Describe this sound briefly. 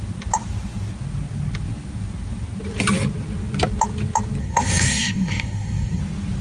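A sat-nav touchscreen giving short, sharp key-press beeps as it is tapped.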